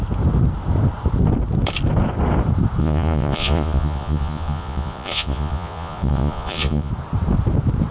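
KWA MP9R gas-blowback airsoft machine pistol firing six single shots, each a sharp crack, about a second and a half apart.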